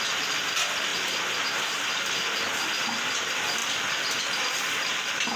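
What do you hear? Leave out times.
Belt-driven lathe running steadily while an aluminium pot (handi) is worked on it: an even, hissing machine noise with a faint high whine.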